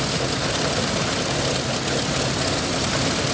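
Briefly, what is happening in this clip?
Pratt & Whitney R-1830 Twin Wasp radial engines of a B-24 Liberator bomber running steadily at low power during a ground run-up, a heavy, even drone.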